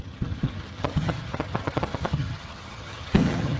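Aerial firework shells bursting overhead: a few sharp pops, a quick run of crackles between about one and two seconds in, then heavy booms, the loudest about three seconds in, trailing off after.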